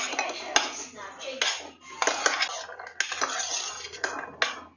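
A metal spoon scraping and clinking against a stainless steel bowl as chopped apple and then pomegranate seeds are pushed out of it into a serving bowl: repeated sharp clinks and scrapes.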